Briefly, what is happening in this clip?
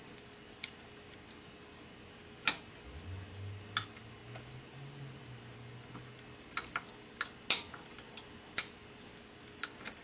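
Irregular sharp metallic clicks and taps of a screwdriver tip working at the retaining clip on a Toyota 4Runner driveshaft universal-joint bearing cap, prying it off to replace the worn U-joint.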